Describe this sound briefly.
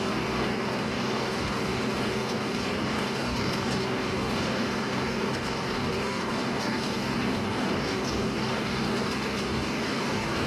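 Steady engine drone and road noise from inside a vehicle driving in city traffic, with a thin high whine running underneath. The sound cuts out for an instant a few times.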